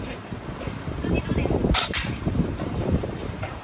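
Electric airsoft AR-15 replica firing plastic pellets: two sharp snaps in quick succession about one and a half seconds in, over a low rumble.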